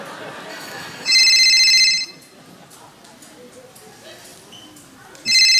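Telephone ringing, a call going unanswered: two high, even rings, each just under a second long, about four seconds apart.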